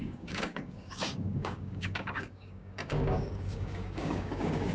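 A run of clicks and knocks, then a loud thump about three seconds in as a door is opened, followed by a steady low rumble from outside.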